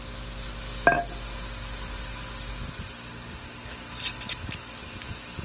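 Red wine poured from a glass bottle onto a wooden block, with one sharp knock and a brief ring about a second in, and a few light ticks of drips later on, over a steady low hum.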